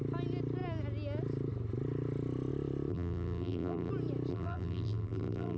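Dirt bike engine running under way, its pitch stepping up and down every second or so as the throttle opens and closes, with a voice heard over it.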